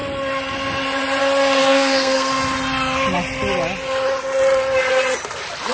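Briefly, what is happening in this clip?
Feilun FT012 RC racing boat's brushless motor whining at speed: a steady high-pitched tone that dips and returns several times as the boat slows and speeds up again.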